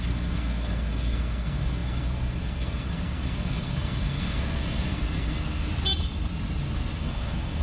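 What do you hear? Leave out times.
Car driving in traffic, heard from inside the cabin: a steady low rumble of engine and tyres on the road.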